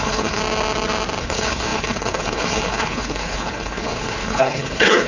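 Steady electrical and ventilation hum of a small meeting room, made of several fixed tones, with a brief throat clearing about four and a half seconds in.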